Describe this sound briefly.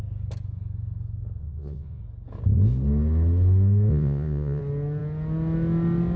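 The 2015 Mitsubishi Lancer GT's four-cylinder engine, heard from inside the cabin with its CVT, under a full-throttle 0-60 run.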